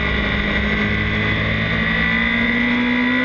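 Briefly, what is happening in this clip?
Honda CBR1000RR inline-four engine under way at speed.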